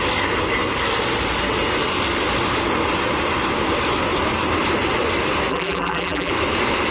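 New steel rails being unloaded from a train of flat wagons: a steady rail-and-wagon running noise, even throughout, with no separate clanks.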